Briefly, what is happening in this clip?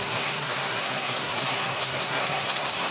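Yamaha RD500 track bike's two-stroke V4 engine running on the stand, idling with a rasp.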